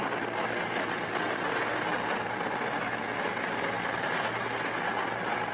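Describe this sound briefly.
A passenger express train moving along the platform with steady rail and running noise.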